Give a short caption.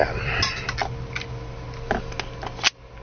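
WE Hi-Capa 5.1 gas blowback airsoft pistol magazine being charged from a gas can.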